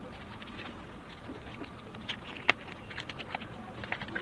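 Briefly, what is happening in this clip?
Folded paper and thin card handled on a wooden tabletop: faint rustling with scattered light clicks and taps as a paper piece is pressed into a small paper matchbox tray.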